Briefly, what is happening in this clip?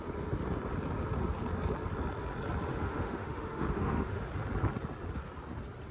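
Wind rushing over the microphone on a moving Yamaha motor scooter, with the scooter's engine running underneath.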